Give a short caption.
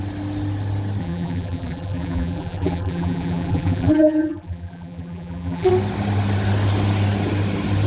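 Diesel locomotive engine running with a deep, steady note.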